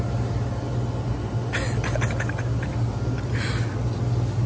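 A car engine running at a steady low drone, with no revving. Two brief soft hissy rustles come about two seconds and three and a half seconds in.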